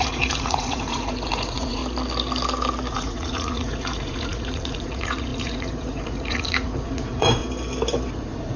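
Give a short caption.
Coffee dripping faintly through a pour-over filter.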